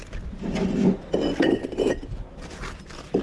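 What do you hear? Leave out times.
Fired clay bricks clinking and knocking against one another as they are picked up and stacked by hand, a string of sharp clacks at irregular intervals.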